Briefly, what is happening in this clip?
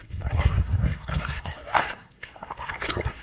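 Water sloshing and splashing irregularly as someone wades through shallow water, with wind buffeting the microphone.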